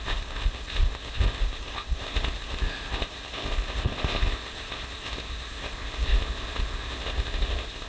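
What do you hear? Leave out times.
Mountain bike rolling fast down a dirt and rocky singletrack: steady tyre and drivetrain rattle with wind rumble on the microphone, broken by frequent sharp knocks as the bike hits rocks and bumps.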